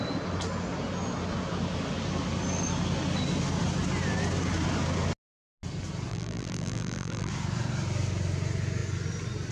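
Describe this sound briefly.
Motor traffic passing nearby.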